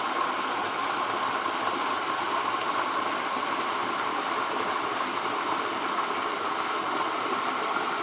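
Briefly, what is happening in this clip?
Small waterfall splashing steadily into a rock pool: an even rush of falling water.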